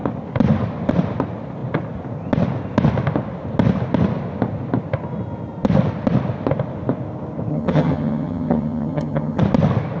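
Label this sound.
fireworks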